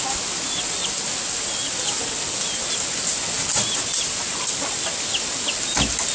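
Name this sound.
chicken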